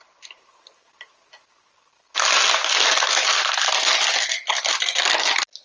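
Disposable plastic piping bag crinkling as it is gathered up and handled, for about three seconds starting a little over two seconds in and cutting off abruptly. Before that there are only faint small ticks.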